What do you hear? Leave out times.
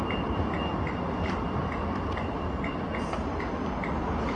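Class 320 electric multiple unit pulling away and running off into the distance, its motor and wheel noise fading into a steady rumble.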